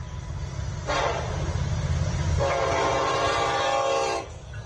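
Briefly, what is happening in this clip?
Nathan K5LLA five-chime horn on Norfolk Southern SD70ACE 1219, sounding for a grade crossing.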